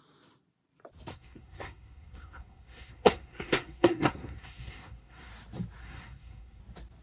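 Hands kneading dough in a plastic bowl: irregular soft knocks, squelches and scrapes, with a cluster of sharper clicks in the middle, over a low steady background hum.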